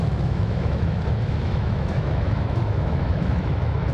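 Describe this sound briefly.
Loud jet-engine roar of the Blue Angels' F/A-18 Super Hornets in the four-jet Diamond formation, building louder as they come closer.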